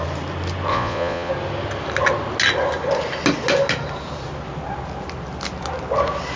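Eggs cracked on the rim of a clay bowl: a few sharp taps and cracks about two to three seconds in, with lighter ones near the end. Faint wavering whines sound now and then in the background.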